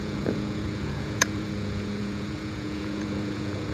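A steady low machine hum, with one sharp click about one and a half seconds in.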